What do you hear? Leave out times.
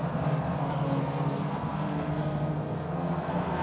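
Several banger racing cars' engines running together as a pack laps the oval, a steady engine drone.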